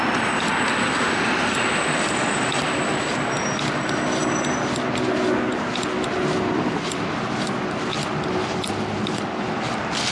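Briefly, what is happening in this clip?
Downtown street traffic: passing motor vehicles making a steady rushing noise over a low engine hum.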